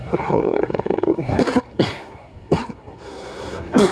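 A man who is feeling ill gives a rasping groan and then coughs several times in short, sharp bursts.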